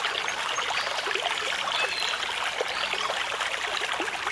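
A stream rushing and splashing over rocks, a steady faint water sound with a few faint high chirps now and then.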